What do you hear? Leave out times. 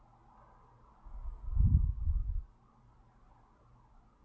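Two breaths blowing onto a nearby microphone, heard as low, muffled puffs.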